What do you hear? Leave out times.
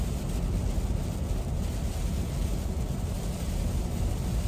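Kenworth T680 semi-truck cab at highway speed in heavy rain: steady engine and tyre rumble with rain hissing on the windshield.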